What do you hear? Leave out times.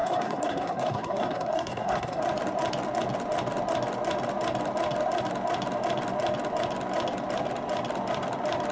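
Sewing machine stitching through a thick quilted upholstery panel.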